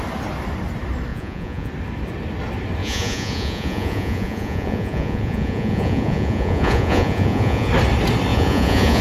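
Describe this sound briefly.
Hiroden streetcar approaching and passing close by, its wheels rumbling on the street track and growing steadily louder.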